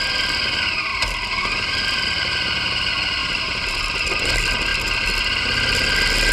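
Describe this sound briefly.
V-twin motorcycle engine running on the road, picked up by a camera mounted on the bike.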